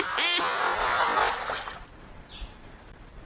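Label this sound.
cast net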